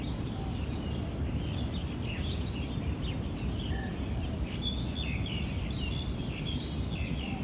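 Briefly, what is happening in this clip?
Small birds chirping and twittering in many short calls, busier in a few spells, over a steady low rumble.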